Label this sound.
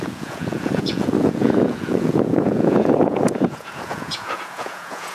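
footsteps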